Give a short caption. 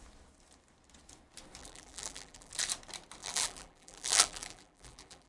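Foil wrapper of a Panini Obsidian Football card pack crinkling and crackling as it is torn open, in irregular bursts.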